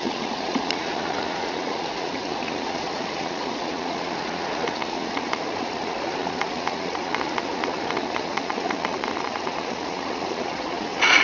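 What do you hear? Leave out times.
A small stream's water running steadily.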